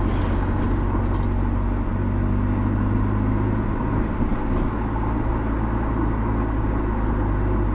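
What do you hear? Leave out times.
Mercedes-AMG CLA45's turbocharged four-cylinder engine running under way at a fairly steady speed, its pitch drifting slightly up and down, over steady tyre and road rumble.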